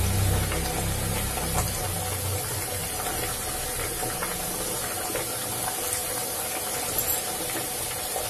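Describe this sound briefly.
Papdi (flat rounds of maida dough) deep-frying in hot oil in a kadhai: a steady soft bubbling sizzle of the oil, with a few faint taps as a perforated metal skimmer moves in the pan.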